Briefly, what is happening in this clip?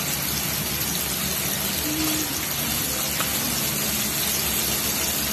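Flour-coated chicken pieces deep-frying in a wok of hot oil: a steady sizzle and bubbling.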